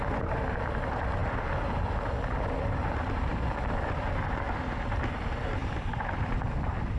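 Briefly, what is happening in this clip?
Wind buffeting the microphone with a low rumble, steady and loud, as heard while riding a mountain bike along a rough track.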